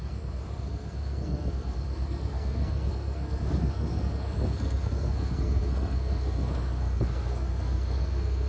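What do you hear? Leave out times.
John Deere 45 self-propelled combine running, heard from inside its cab.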